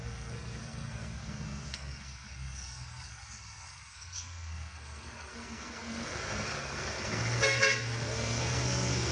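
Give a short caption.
Heavy trucks' diesel engines labouring at low speed as they crawl around a sharp hairpin bend.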